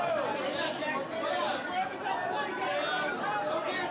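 Several spectators' voices overlapping: steady chatter and calling out with no clear words.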